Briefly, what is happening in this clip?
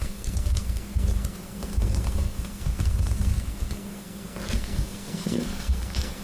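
Typing on a ThinkPad laptop's keyboard: irregular key clicks and taps in quick bursts.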